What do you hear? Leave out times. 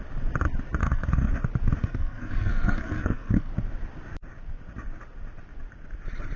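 Wind buffeting the microphone on an open boat at sea, with water washing against the hull and a few sharp clicks.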